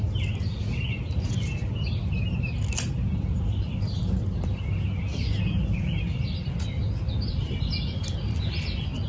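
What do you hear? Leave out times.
Cold Steel Rajah III folding knife whittling a wooden stick: faint scraping cuts.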